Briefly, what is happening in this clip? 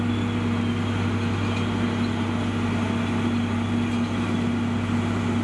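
Komatsu D58E crawler dozer's diesel engine running at a steady, unchanging speed, a deep even drone, with a faint wavering high-pitched squeal over it.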